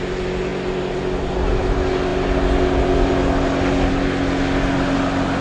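Jet ski running at speed across the water: a steady engine drone with the rush of water and spray, growing louder about one and a half seconds in.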